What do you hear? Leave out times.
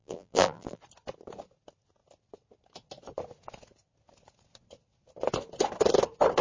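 Sheet-metal vent grate rattling, clicking and scraping as it is handled and fitted over the vent opening, held with plastic cable ties.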